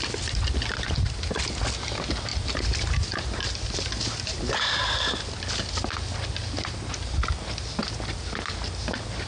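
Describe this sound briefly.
Footsteps and dog paws knocking on the wooden planks of a narrow woodland boardwalk.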